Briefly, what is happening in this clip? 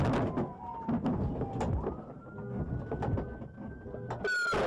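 A car rolling over in a crash.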